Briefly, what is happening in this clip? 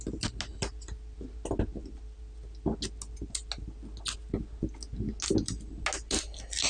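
Adhesive pull tabs under a smartphone battery being pulled and peeled free: scattered small clicks and crackles.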